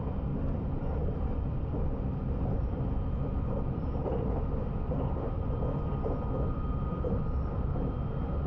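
Running noise of a JR West 681-series electric limited-express train heard inside a motor car: a steady rumble of wheels on rail, with a faint, steady high tone.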